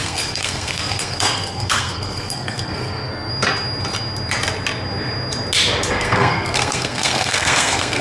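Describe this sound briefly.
Irregular clicking and clinking of small glass and plastic items: medicine vials, bottles and packaged supplies being handled on a medication counter.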